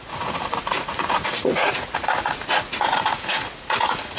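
Scissors cutting out a paper template: a faint, irregular run of short snips and paper rustles.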